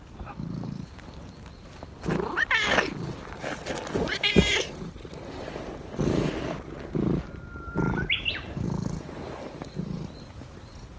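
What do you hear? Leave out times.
Calico cat purring in slow, soft cycles.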